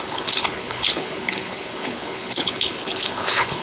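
Close-up eating sounds: a person chewing soft food, with short wet mouth smacks and clicks at irregular intervals.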